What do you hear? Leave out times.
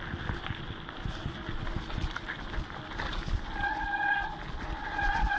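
Mountain bike rolling fast downhill on a dirt and gravel track, with tyres crunching and the bike rattling over bumps.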